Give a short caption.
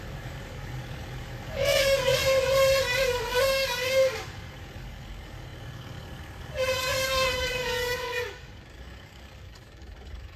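Agitated Asian elephant trumpeting.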